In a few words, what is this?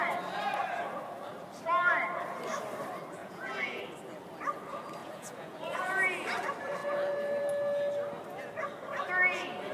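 dog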